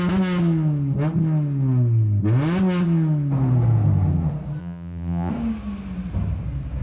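Car engine revved hard and held, stuttering at the rev limiter, then let go. The revs fall away, are blipped up once more and drop back. Near the end the engine is held at steady high revs again.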